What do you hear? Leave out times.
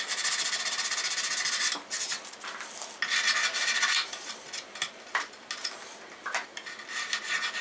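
Sandpaper rubbed by hand along the edge of a wooden guitar body's f-hole, in irregular back-and-forth strokes that are scratchy and hissy.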